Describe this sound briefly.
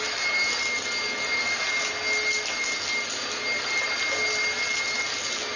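Oreck XL Commercial upright vacuum cleaner running on carpet: a steady motor whine with scattered crackles.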